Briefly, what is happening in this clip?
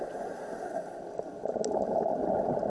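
A scuba diver's regulator breathing underwater.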